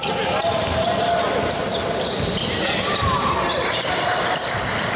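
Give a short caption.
Indoor basketball game: a basketball bouncing on a wooden court amid players' and spectators' shouting, with the echo of a large gym hall.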